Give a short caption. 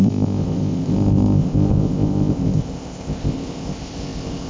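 Thunder rumbling.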